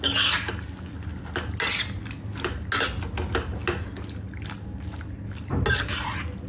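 Steel spoon stirring pasta in a dark kadai (wok-style pan): irregular clinks and scrapes of metal against the pan, some louder strokes among softer ones, over a low steady hum.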